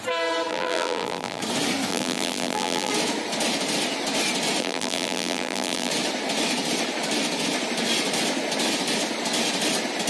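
A WDP4 diesel locomotive sounds its horn for about a second and a half. The express's coaches then rush past at speed, with a steady roar and a fast rhythmic clatter of wheels over the rail joints.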